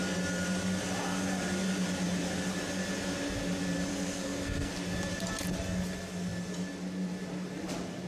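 Steady hum of factory machinery, with a faint high whine above it and a few light knocks a little past the middle.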